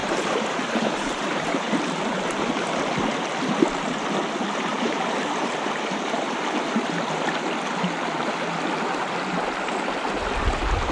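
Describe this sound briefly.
A small river flowing with a steady rushing babble.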